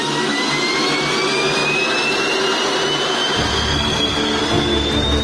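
Micro turbojet engine running on a test stand and spooling up: a whine that climbs steadily in pitch throughout, over a loud rush of air.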